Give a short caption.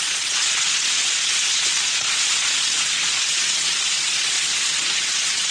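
Smoked duck slices, dumplings and sausages sizzling steadily on a hot tabletop griddle.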